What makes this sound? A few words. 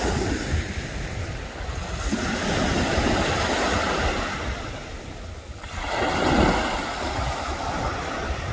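sea waves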